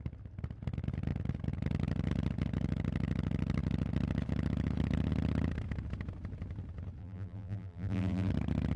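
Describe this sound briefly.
Harley-Davidson Forty-Eight's air-cooled V-twin running through loud Vance & Hines exhausts on the move.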